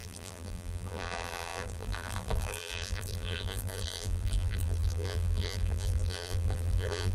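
A person eating mouthfuls of pasta: quiet chewing and mouth sounds in short, scattered bursts, over a steady low hum.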